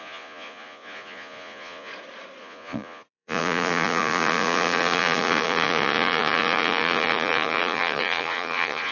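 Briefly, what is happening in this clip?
Old mast crane with open gear wheels and a cable drum running, giving a steady metallic rattle and clatter.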